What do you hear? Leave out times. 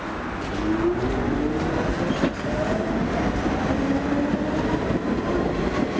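R46 subway train pulling out of the station: its traction motors give a whine that rises in pitch as it accelerates, over the rumble and clatter of the wheels on the rails.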